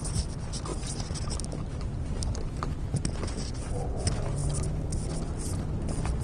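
Phone handling noise while walking: a jacket sleeve brushing against the phone's microphone and footsteps on dry grass and leaves, a steady run of scratchy rustles and light clicks.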